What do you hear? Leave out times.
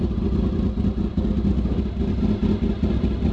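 Honda VFR800 Interceptor's V4 engine idling loud with open headers and no muffler, a dense pulsing exhaust note; it is running rich.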